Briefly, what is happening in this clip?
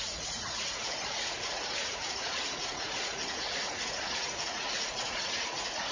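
Cigarette soft-pack packing machine running fully automatic: a loud, steady mechanical clatter of rapid ticks over a hiss.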